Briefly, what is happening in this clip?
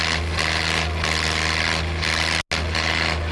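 Diesel tractor engines running hard at full load in a tractor tug-of-war: a steady, loud low drone with a regular pulsing.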